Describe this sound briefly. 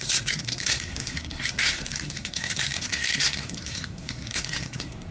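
Football trading cards and card packs being handled.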